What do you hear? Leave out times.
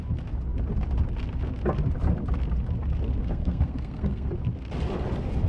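Rain pattering on the windshield and body of a Chevrolet Silverado pickup, heard from inside the cab, over the steady low rumble of the truck driving on a wet road.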